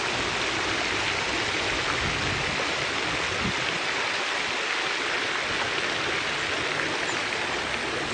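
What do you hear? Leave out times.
Water from a round fountain's ring of jets and central spray splashing steadily into its basin, a loud even rushing hiss.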